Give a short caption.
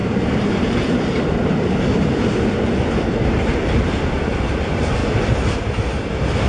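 A freight train's container and tank-container wagons rolling past, their wheels running over the rails.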